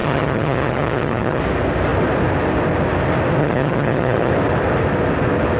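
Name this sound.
boat engine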